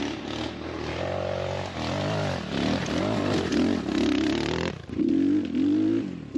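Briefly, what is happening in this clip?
Dirt bike engines revving and running under load on a trail, in several short clips cut together: the sound breaks off and changes suddenly a few times, with the pitch rising and falling as the throttle opens and closes.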